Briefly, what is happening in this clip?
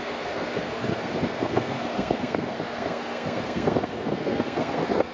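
Large metal-grille electric fan running steadily: a constant rush of moving air with a faint steady hum and an irregular fluttering of the airflow.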